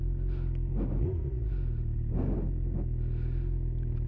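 Suzuki GSX-R750 inline-four engine running steadily at low road speed, a constant low drone, with a few brief rushes of noise over it.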